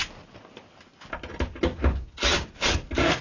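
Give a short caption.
Cordless drill/driver backing screws out of plywood in a series of short trigger bursts, the screws rasping against the wood as they turn out.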